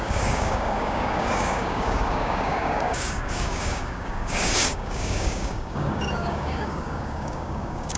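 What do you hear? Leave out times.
City street background: traffic on the road alongside.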